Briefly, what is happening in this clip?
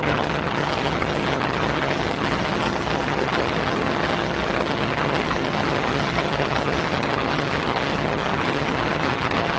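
Steady wind buffeting the microphone, over surf breaking on the beach.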